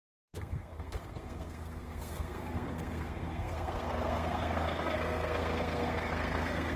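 Heavy vehicle engine idling steadily, cutting in abruptly under half a second in and growing a little louder a few seconds later.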